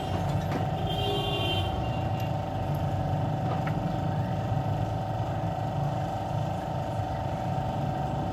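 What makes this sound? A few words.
hand tools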